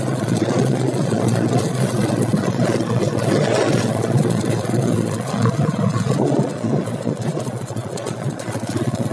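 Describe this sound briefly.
Motorcycle engine running steadily while riding, with wind rushing over the microphone.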